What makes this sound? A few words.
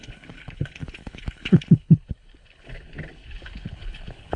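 diver noises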